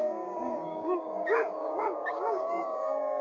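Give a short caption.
A pack of wolves howling in chorus: several long howls at different pitches overlap, rising and falling.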